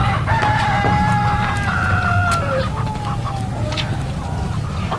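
A rooster crowing: one long call of about two and a half seconds that starts just after the beginning and drops in pitch at its end, followed by a shorter, fainter call.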